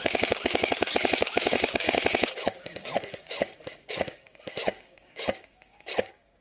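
Airsoft rifle firing close by: a full-auto burst of about two and a half seconds at roughly fourteen shots a second, then about nine single shots spaced roughly half a second apart.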